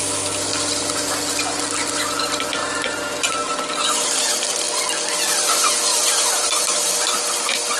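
Garlic and onion sizzling in hot olive oil in a stainless-steel skillet, a steady hiss. A plastic spatula stirs them and scrapes and taps against the pan in short clicks.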